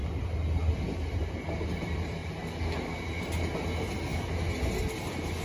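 Container wagons of a freight train rolling past at speed: a steady low rumble of steel wheels on the rails that swells and dips as the wagons go by.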